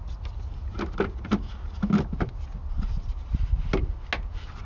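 Irregular plastic knocks and clicks of a car's filter being fitted back into its housing.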